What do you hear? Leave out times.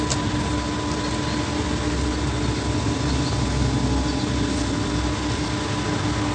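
JACK industrial lockstitch sewing machine stitching darts in blouse fabric: a steady motor hum.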